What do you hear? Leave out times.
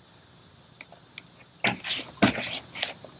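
Hands pressing potting soil and handling a small plastic nursery pot.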